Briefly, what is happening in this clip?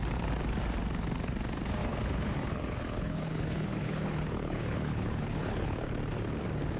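Film sound of a Dune ornithopter, the flapping-wing aircraft, flying nearby: a loud, steady, low droning thrum.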